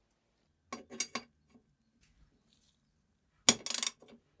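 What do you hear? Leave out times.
Restored Raadvad bread slicer's mechanism being worked by hand.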